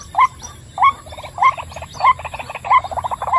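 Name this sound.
waterhen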